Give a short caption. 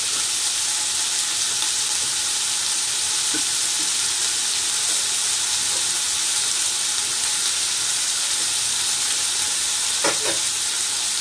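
Diced chicken, peppers and potatoes frying in oil in pans on a gas stove, a steady sizzle.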